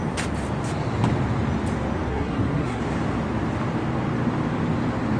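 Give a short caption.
Tennis balls struck by rackets and bouncing on a clay court: scattered sharp pops.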